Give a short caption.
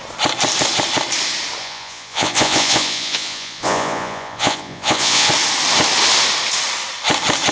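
Airsoft gunfire: strings of rapid sharp cracks in several bursts, plus single cracks, between stretches of hissing rustle from movement close to the microphone.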